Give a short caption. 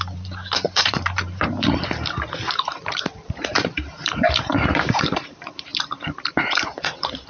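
Close-up chewing of a person eating rice and tengra catfish curry by hand, many small irregular clicks.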